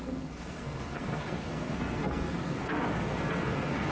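Audience applause with some crowd noise, building up over a few seconds.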